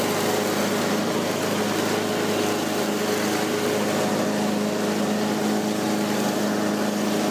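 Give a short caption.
Craftsman riding lawn tractor running steadily while mowing, its engine and spinning deck blades cutting tall grass.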